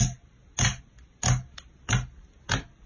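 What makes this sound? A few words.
slime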